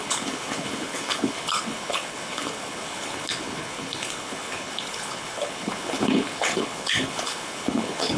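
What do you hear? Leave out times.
A person chewing and eating bread.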